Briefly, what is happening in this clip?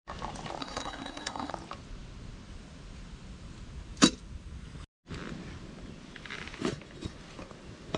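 Hot water poured from a kettle into an aluminium camping cooker pot.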